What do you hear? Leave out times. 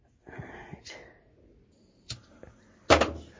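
Sharp clicks and snaps of hand tools while crimping pliers close on a wire connector: a few scattered clicks, some handling rustle.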